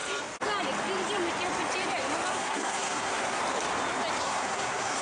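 Busy city street ambience: a steady wash of traffic noise with scattered voices of people nearby, and a brief dropout under half a second in where the recording cuts.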